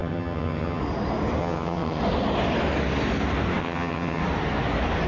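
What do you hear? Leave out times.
Road traffic on a multi-lane city street: vehicles pass in slow waves.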